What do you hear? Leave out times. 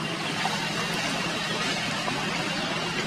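Steady outdoor background noise: an even hiss with a faint, steady high tone running through it and a few soft ticks.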